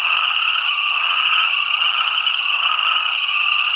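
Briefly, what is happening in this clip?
Night chorus of spadefoot toads and boreal chorus frogs calling together: a steady, high-pitched trilling chorus.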